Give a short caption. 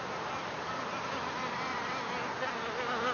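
Wild bees buzzing around their hive, several at once. The wingbeat hum wavers up and down in pitch and swells and fades as individual bees fly close and away.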